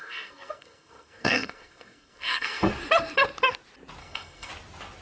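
A pet animal's short calls, several in quick succession about two and a half seconds in, after a sudden louder noise about a second in.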